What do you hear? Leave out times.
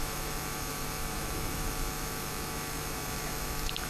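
Low, steady electrical hum with faint hiss: the recording's background noise, with no speech.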